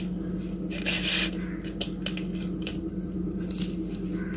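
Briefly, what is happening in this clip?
Fingers crushing fried dried red chillies and squishing them into a mash of hilsa fish and chopped onion: faint crackles and rustles.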